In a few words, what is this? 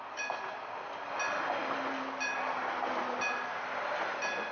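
level crossing bell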